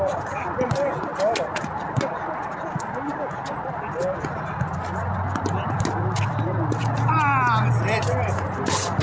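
Tennis balls popping off racket strings and bouncing on a hard court during a doubles rally: a string of sharp, separate hits, the loudest about eight and a half seconds in.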